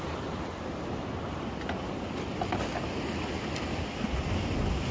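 Sea waves washing against the breakwater, with wind buffeting the microphone. A few faint clicks, the sharpest about halfway through.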